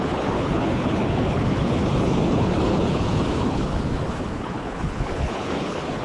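Ocean waves washing across a shallow rocky reef shelf in a steady rush that swells a little partway through, with wind rumbling on the microphone.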